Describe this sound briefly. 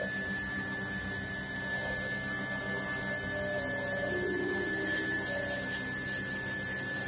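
CNC stone-carving router spindle running with a steady high-pitched whine as its thin carving bit cuts a relief into a white stone panel.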